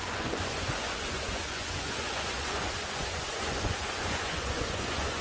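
Tornado winds and driving rain making a steady, loud rushing noise, with wind rumbling on the microphone.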